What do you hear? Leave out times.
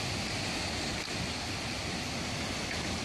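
Steady rushing roar of a waterfall plunging into its pool. A few short clicks sit on top.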